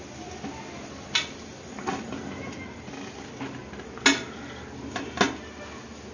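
Metal serving spoon knocking against the pressure cooker pot while biryani rice is scooped out and served onto a plate: a handful of separate clinks, the loudest about two-thirds of the way through.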